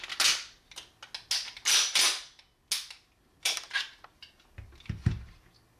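Metal clicks and short rasps from a 1911 pistol's mechanism being worked by hand, a handful of them about half a second to a second apart, followed near the end by a couple of duller thumps.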